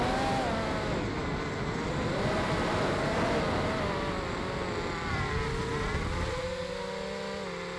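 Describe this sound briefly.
FPV mini quad's brushless motors and propellers whining, the pitch rising and falling constantly with the throttle, over a rush of wind noise. Heard from the quad's onboard camera.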